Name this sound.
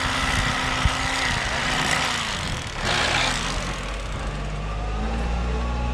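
electric knife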